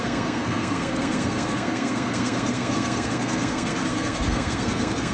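Steady hum and hiss of a running household appliance, unchanging throughout.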